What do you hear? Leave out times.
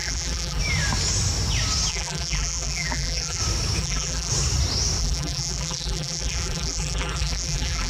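Forest ambience.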